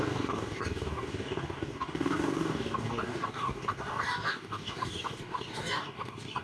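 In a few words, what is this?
bird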